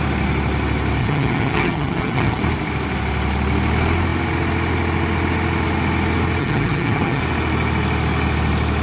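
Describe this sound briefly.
Massey Ferguson 260's three-cylinder diesel engine running steadily while it drives the hydraulics that tip a fully loaded trolley.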